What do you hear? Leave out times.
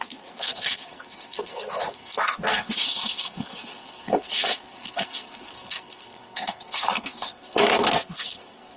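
Hands opening a small cardboard box and unwrapping a baseball from its wrapping: irregular rustling and crinkling.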